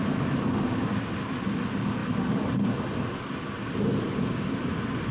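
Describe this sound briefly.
Steady rain during a thunderstorm.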